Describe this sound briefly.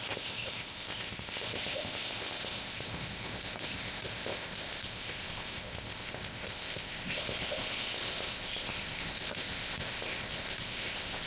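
Chicken hearts frying in a hot cast iron pan over a campfire: a steady sizzle that swells at times, with scattered sharp pops and crackles.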